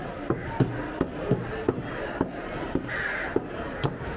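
Large knives chopping tuna on wooden log chopping blocks: short thuds repeating a few times a second. A crow caws once about three seconds in.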